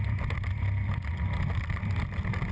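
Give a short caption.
Suzuki SV650 V-twin race engine running hard at race pace, its pitch rising and falling with the throttle and gear changes through the corners.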